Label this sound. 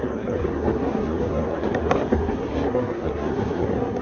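wind noise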